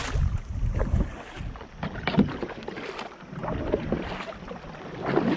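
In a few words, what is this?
kayak paddle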